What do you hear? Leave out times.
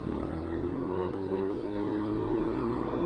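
Rusi Mojo 110 mini bike's single-cylinder four-stroke engine running while under way, its pitch climbing steadily as it accelerates.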